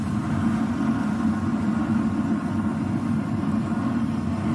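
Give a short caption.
A steady low mechanical drone, with indistinct voices of people talking faintly behind it.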